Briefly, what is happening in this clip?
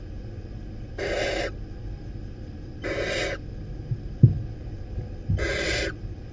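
Barn owl owlets giving their rasping hiss, the 'snoring' food-begging call of barn owl chicks.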